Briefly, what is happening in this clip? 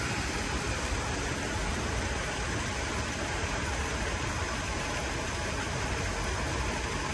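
A large waterfall swollen by heavy rain, a steady loud rush of water: the flow has doubled since the rain began.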